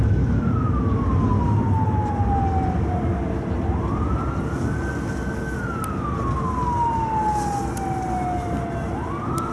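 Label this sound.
siren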